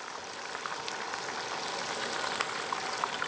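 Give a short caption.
Fresh shrimp deep-frying in hot oil in a wok: a steady bubbling hiss with many small crackles, growing slightly louder.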